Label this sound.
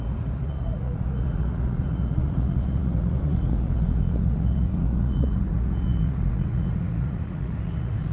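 ship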